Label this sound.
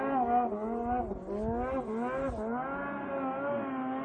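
snowmobile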